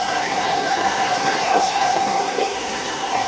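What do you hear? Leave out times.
Handheld hairdryer running on its lowest speed and heat setting.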